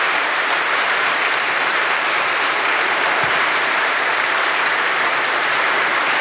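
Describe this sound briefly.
Concert audience applauding after the final chord of a symphony: dense, steady clapping that keeps up without a break.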